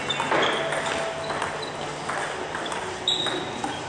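Table tennis rally: the celluloid-type ball clicking off paddles and bouncing on the table, a few sharp pings spaced about a second apart, one loud hit about half a second in.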